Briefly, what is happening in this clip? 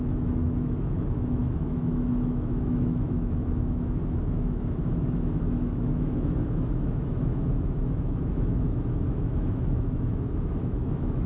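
Steady road and engine noise from a 2024 Audi A3 Sportback 1.5 TFSI, a turbocharged four-cylinder petrol, driving along.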